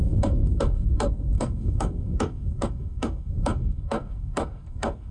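Hammer driving nails to fasten a roof panel back on: about a dozen sharp, evenly paced blows, two to three a second, stopping just before the end, over a low rumble.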